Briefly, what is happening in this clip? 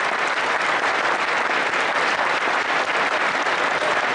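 Audience applauding steadily, a dense, even clapping with no pause.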